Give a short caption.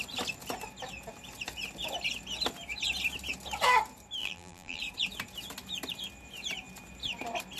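A group of young, half-grown chickens peeping continuously: a dense stream of short, high peeps.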